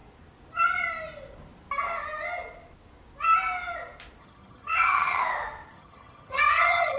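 Cat mating calls: a series of about five drawn-out meows, each lasting under a second to about a second, several bending down in pitch at the end.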